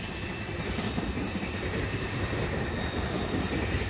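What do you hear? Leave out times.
Loaded freight cars of a trash train rolling past on steel rails: a steady rumble of wheels on track, with a thin, high-pitched wheel squeal that comes and goes.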